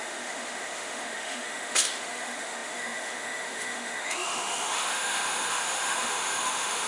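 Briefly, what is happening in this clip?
Electric stand mixer with a meat grinder attachment running while grinding raw meat.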